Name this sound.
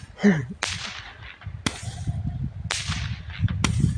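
firework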